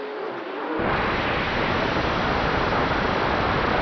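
FPV quadcopter motors whining with a wavering pitch, heard from the onboard camera. About a second in, loud wind rush on the camera's microphone comes in suddenly and covers the motors, staying steady to the end.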